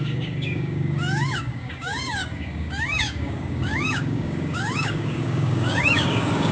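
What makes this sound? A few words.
bird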